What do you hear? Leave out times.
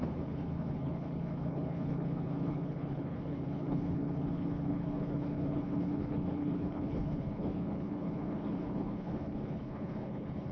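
Diesel engine of a Mercedes-Benz O 530 G Citaro articulated bus running as the bus is driven, a steady drone.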